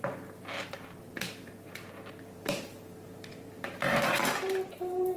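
A few sharp, isolated clicks and knocks of tableware and food being handled on a plate, about a second apart, then a short, louder clatter about three and a half seconds in.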